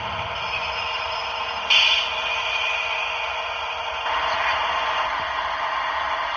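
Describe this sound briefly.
Model freight train running on a layout.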